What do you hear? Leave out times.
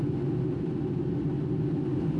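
Steady cabin noise of a Boeing 757-200 climbing after take-off: a loud, low drone from the jet engines and the rush of air along the fuselage, heard from a window seat inside the cabin.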